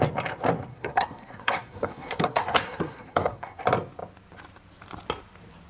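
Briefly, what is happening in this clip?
Inertia-reel seat belt being tugged and worked by hand, giving irregular clicks and rattles from the reel mechanism and webbing. The reel is pressing against the van liner insulation, so the belt will not pull out freely.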